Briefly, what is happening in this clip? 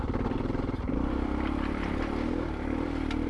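Dual-sport motorcycle engine pulling under load up a steep, loose rocky climb, with stones knocking and crunching under the tyres.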